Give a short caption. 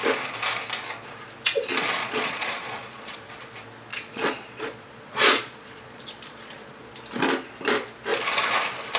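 Ice being crunched and chewed mouthful by mouthful, in irregular crisp crackling bursts, with a plastic spoon scooping ice in a cup.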